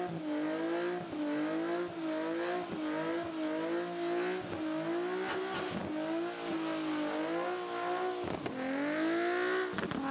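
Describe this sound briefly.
Sports car engine held at high revs during a burnout and donuts.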